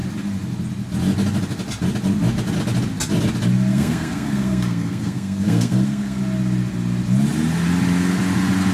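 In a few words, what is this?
vehicle engine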